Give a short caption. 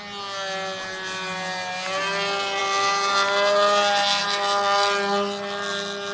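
Siglinde FunFlyer RC model airplane's combustion engine and propeller running in flight, the pitch rising and falling as it manoeuvres.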